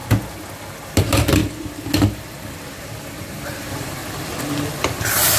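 Metal cookware knocking and clanking on the stovetop, several sharp knocks in the first two and a half seconds. A hiss of steam from a hot pot sets in about five seconds in.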